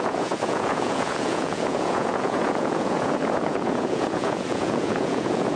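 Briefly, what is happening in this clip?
Wind buffeting the microphone, a loud steady rush, with breaking Gulf surf mixed in beneath it.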